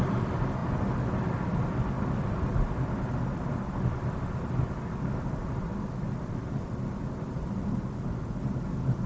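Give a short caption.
Steady road and engine rumble inside a moving car, picked up by the dash cam's built-in microphone.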